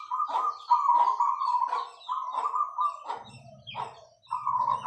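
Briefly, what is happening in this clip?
Zebra doves (perkutut) cooing: repeated runs of rolling, trilled coos, one after another, some drawn out longer than others.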